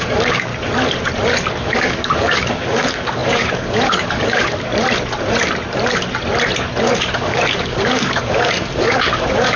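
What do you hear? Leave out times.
Brastemp BWP11 top-loading washing machine agitating a load of clothes in water. It makes a rhythmic sloshing and swishing in even, repeated strokes, the initial agitation of the wash cycle.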